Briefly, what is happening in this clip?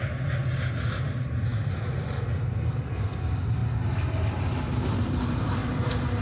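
Double-stack intermodal well cars rolling past with a steady rumble of wheels on rail, scattered clicks and light squeals.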